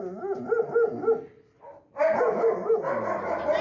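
A dog whining in long, wavering, high cries during a mating mount. The whining breaks off for about half a second near the middle and then starts again.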